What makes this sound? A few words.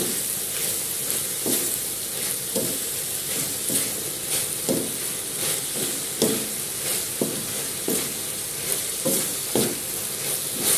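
stir-frying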